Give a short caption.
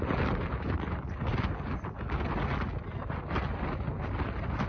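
Strong wind buffeting the phone's microphone: a loud, unbroken rumble of wind noise.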